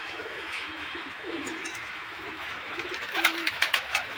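Domestic pigeons cooing over and over in low, rolling calls. A quick run of sharp clicks comes about three and a half seconds in.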